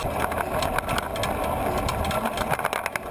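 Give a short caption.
Bicycle riding over pavement: a steady rolling rumble with frequent rattles and knocks from the bike and its camera mount over bumps, with road traffic alongside.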